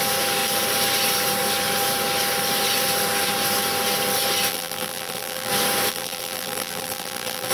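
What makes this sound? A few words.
machine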